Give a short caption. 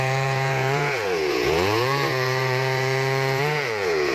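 Two-stroke chainsaw running at high revs while cutting lengthwise into a log.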